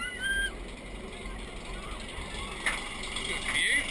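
Roller coaster train on a B&M wing coaster cresting its lift hill: a steady low rumble of the ride with wind noise on the microphone, a rider's short rising whoop right at the start, a single click about three seconds in, and a loud shout just before the end.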